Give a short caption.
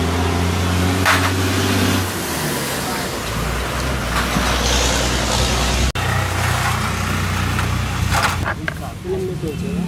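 A motor vehicle's engine running nearby, its low hum shifting in pitch in steps.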